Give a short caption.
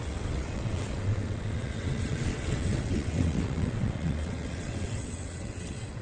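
A freight train of autorack cars rolling past close by: steel wheels on rail make a steady heavy rumble, with a few sharp clicks and a faint high wheel squeal in places.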